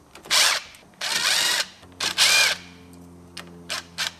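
Ridgid cordless driver spinning out the small bolts of a sway bar hub's cover plate in three short runs, then a few quick blips near the end.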